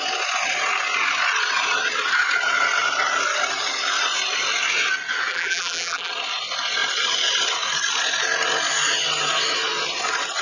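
Scroll saw running and cutting a long curved line through a wooden board: a steady machine sound with the blade working through the wood.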